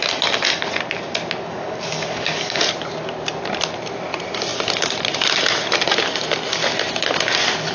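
Paper crinkling and rustling in irregular bursts as a small kraft-paper gift bag with a sticker seal is handled and opened, with a few sharp crackles about half a second in.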